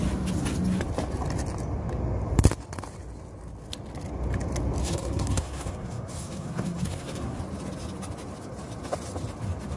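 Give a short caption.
Dry bamboo stalks and leaves rustling and crackling as they are pulled and cut by hand.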